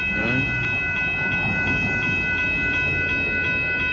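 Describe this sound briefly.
Railroad grade-crossing warning bell ringing steadily in rapid, evenly repeated strikes, signalling an approaching train while the crossing gates come down.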